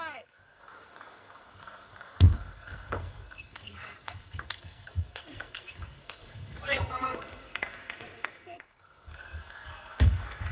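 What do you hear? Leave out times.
Table tennis rallies: the plastic ball clicks off the bats and table in quick, irregular strokes.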